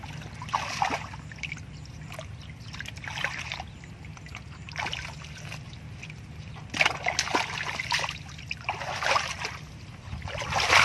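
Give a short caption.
Shallow muddy water splashing and sloshing in irregular bursts as bare feet wade and hands and a plastic basket stir through it.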